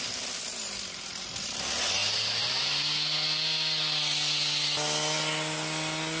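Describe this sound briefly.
Chainsaw on a pivoting sawmill frame cutting a California buckeye burl.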